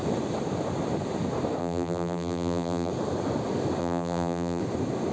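Steady roar of strong wind and breaking surf on a beach in rough weather.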